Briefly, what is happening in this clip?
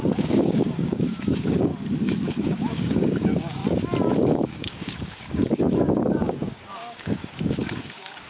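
Wind buffeting the microphone in irregular gusts.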